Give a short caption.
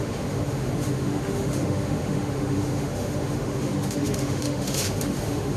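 Steady low hum of room machinery.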